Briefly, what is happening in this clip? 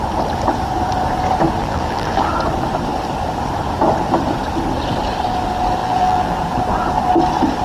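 Water rushing and splashing along the hull of a First 30 sailboat moving under sail, with a thin steady tone over it. A few short knocks from the deck gear.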